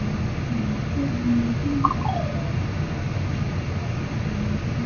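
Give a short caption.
Steady low hum of background noise.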